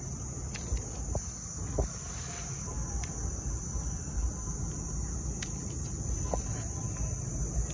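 Steady high-pitched chirring of insects, with a few faint, sharp snips of pruning shears cutting off the shoot tips of a mai vàng bush.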